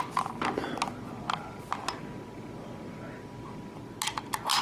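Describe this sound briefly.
Metal clicks and light scrapes of a Tanfoglio TA 90 pistol's steel slide, frame and slide stop being handled and fitted together.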